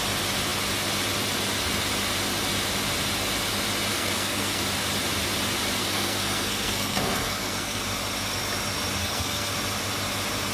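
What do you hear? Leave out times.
Water running steadily through a water meter into a 20-litre bottle being filled: an even hiss of flowing water over a steady low hum.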